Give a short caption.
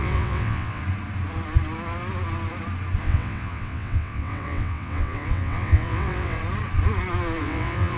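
Off-road motorcycle engine running hard at racing speed, its pitch wavering up and down as the throttle is worked, with wind noise on the onboard camera microphone and frequent short low thumps from the rough ground.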